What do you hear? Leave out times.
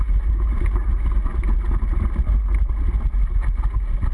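Mountain bike rolling over a rough dirt forest trail: a steady low rumble with constant small rattles and knocks from the bike jolting over the ground, muffled by a sealed waterproof camera housing on the handlebar.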